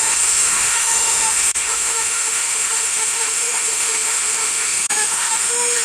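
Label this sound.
engraver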